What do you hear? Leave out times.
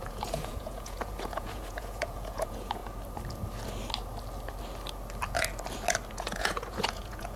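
Golden retriever chewing a dried pig ear: irregular sharp crunches and cracks coming in clusters.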